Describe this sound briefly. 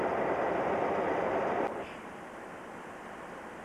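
Diesel locomotive engines running steadily, a rumbling noise with no clear rhythm.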